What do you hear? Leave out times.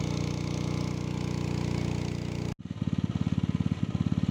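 Engine-driven water pump running steadily as it drains a pond through a hose.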